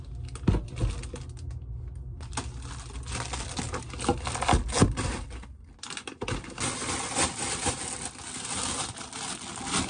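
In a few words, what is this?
water tap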